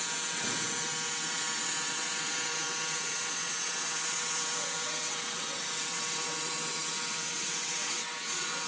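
YAG laser cutting machine running a cut through sheet steel: a steady loud hiss with a constant machine hum of several fixed tones. The hiss dips briefly twice near the end.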